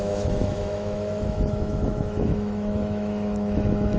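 Tractor and straw chopper running, a steady engine drone with a held whine, and wind buffeting the microphone.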